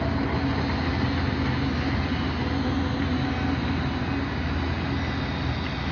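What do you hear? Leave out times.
Hyundai crawler excavator's diesel engine running steadily as the bucket digs earth and rock.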